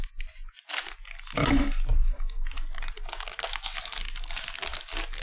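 Plastic foil wrapper of a 2020-21 Select basketball card pack crinkling and tearing as it is ripped open by hand, with a short thump just before two seconds in.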